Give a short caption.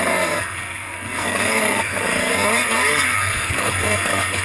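Dirt bike engine heard from the rider's helmet, repeatedly revving up and dropping back as the rider works the throttle through the gears, with brief off-throttle lulls.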